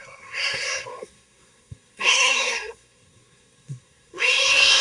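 A cat crying in three long meows, each held at a steady pitch; the third, starting about four seconds in, is the loudest and longest.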